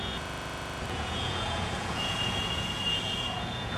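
Outdoor background noise with a steady low rumble. A thin high tone comes in through the middle and fades out before the end.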